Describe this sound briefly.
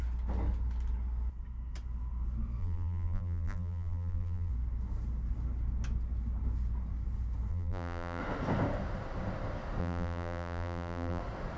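Kintetsu Hinotori limited express electric train running, heard from inside the car: a steady low rumble of the running gear with occasional short clicks and knocks.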